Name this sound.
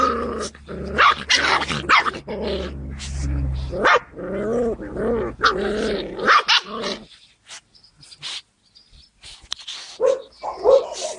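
puppy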